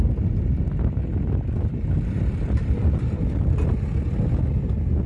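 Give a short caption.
John Deere 5036 D tractor's diesel engine running hard under load as it pulls a heavily loaded trolley through loose sand, a steady low rumble.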